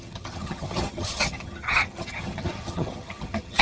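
Near quiet with a few faint, short cries from a pet, one of them about two seconds in, and a soft click near the end.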